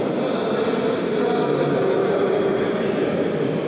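Steady din of a reverberant indoor sports hall, with indistinct voices in the background.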